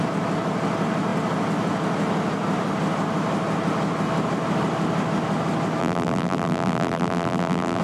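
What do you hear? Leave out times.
Large STX-built MAN in-line diesel engine running steadily on test with its coupled generator, a loud even drone with a rapid firing pulse and a steady whine over it.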